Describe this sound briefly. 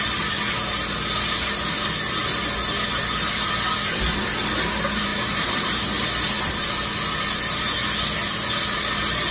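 Kitchen tap running steadily into the sink while raw chicken legs are rinsed under the water.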